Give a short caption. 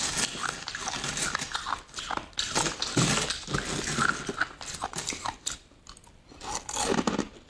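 Crushed ice being chewed: loud, rapid, close crunching and crackling of ice between the teeth.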